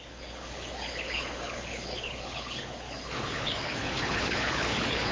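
White-eyes at the nest giving a run of short, high chirps, about two a second, over a steady hiss. A little past halfway a louder, even background hiss takes over and only a few chirps remain.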